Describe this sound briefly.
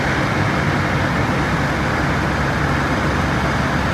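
Fire apparatus engines and pumps running steadily with a low hum, mixed with the rushing of water streams from hoses and an aerial master stream.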